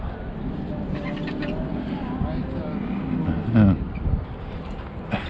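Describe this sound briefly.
Outdoor ambience of indistinct voices over a steady low rumble.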